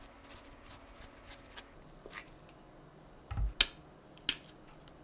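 A chef's knife cutting around an avocado, with faint crisp ticks as the blade goes through the skin. About three and a half seconds in there is a low thud, then two sharp clicks as the blade is struck into the avocado stone.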